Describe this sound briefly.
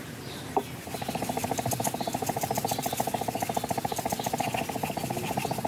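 Steel blade of a Khmer sword stroked quickly back and forth on a whetstone: an even, rapid scraping rhythm.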